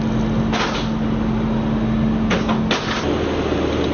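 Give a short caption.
Vehicle and machinery noise from a car transporter being unloaded: steady engine and motor hum that changes abruptly several times as clips cut.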